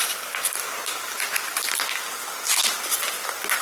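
Thin plastic wrapping crinkling and crackling as hands peel it from a small hard plastic charger case and handle the case, in scattered sharp crackles with a louder crinkle about three quarters of the way in.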